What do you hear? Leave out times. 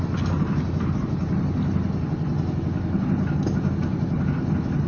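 A motor running steadily with a low hum.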